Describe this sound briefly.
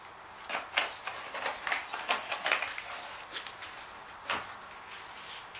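Gloved hands handling plastic paint bottles on a table: a quick run of rustles and light clicks.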